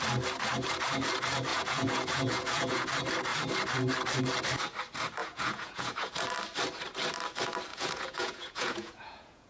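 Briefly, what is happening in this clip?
Hand pruning saw cutting through a felled conifer log, fast steady back-and-forth strokes rasping through the wood.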